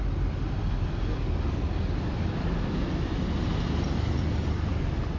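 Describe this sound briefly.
Motorcycle engine running as it is ridden over a rough, rutted dirt road, with heavy wind rumble on the microphone.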